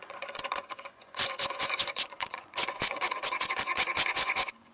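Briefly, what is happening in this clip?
Socket ratchet wrench clicking in quick runs as a bolt on a drill press's base is turned. Later come three short, loud knocks.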